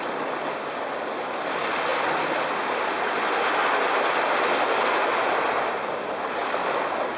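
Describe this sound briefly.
Small waves washing up onto a sandy beach.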